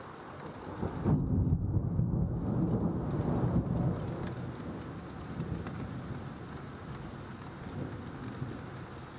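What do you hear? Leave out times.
Steady rain falling during a thunderstorm.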